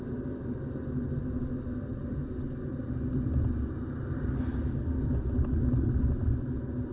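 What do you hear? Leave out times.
A car driving on city streets: a steady low rumble of engine and road noise, with a handful of short, sharp clicks or knocks scattered through it.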